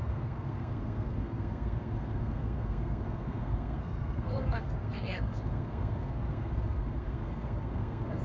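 Steady low rumble of a car's engine and road noise heard from inside the cabin, with brief snatches of a voice about halfway through and again near the end.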